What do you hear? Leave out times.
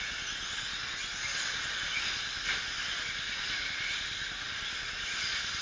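Several 2WD short course RC trucks racing on a dirt track: a steady high hiss of their electric motors and tyres.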